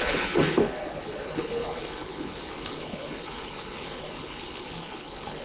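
Fish skewers sizzling faintly on the hot ribbed plate of an electric contact grill, a soft even hiss, with a couple of brief knocks a little under a second in.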